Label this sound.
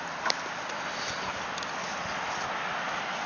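ambient noise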